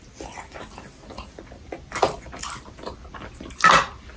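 Close-up mouth sounds of a person eating fried chicken: soft chewing and small wet clicks, with one sharper, louder mouth sound near the end.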